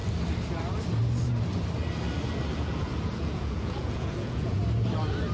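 Busy city street ambience: a steady low traffic rumble with snatches of passers-by talking, and the rumble swelling briefly about a second in and again near the end.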